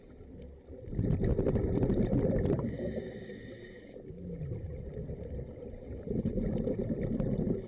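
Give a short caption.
Scuba diver breathing through a regulator, heard underwater: a loud rush of exhaled bubbles alternating with a quieter hiss from the regulator on each inhalation.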